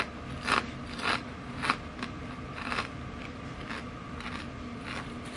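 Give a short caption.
Potato chips being bitten and chewed close to the microphone.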